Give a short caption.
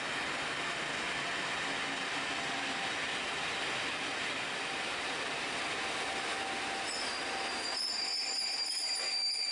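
Locomotive-hauled passenger train running slowly into a station platform, its coaches' wheels and brakes giving a steady squeal over the running noise.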